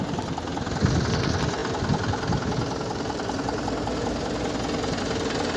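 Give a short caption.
Mahindra 475 DI tractor's four-cylinder diesel engine idling with a steady clatter, with a few low thumps along the way.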